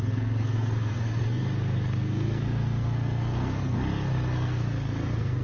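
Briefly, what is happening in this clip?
Polaris ATV engine running close to the microphone as the quad rides along, its pitch rising and easing several times with the throttle.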